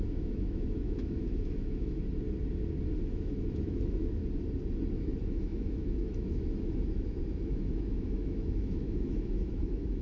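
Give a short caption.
Boeing 737-800 cabin noise while taxiing, heard at a window seat: a steady low rumble from the CFM56-7B engines at taxi power and the aircraft rolling along the taxiway.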